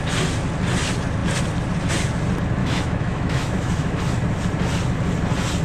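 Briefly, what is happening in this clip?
Tractor engine running steadily at idle.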